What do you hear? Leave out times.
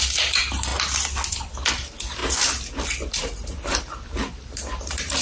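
Close-miked chewing with irregular crisp crunches of raw green vegetables and boiled beef, over a steady low hum.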